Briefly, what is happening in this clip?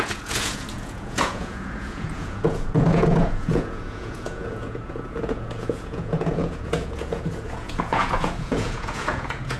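Plastic shrink-wrap being torn and crinkled off a trading-card box.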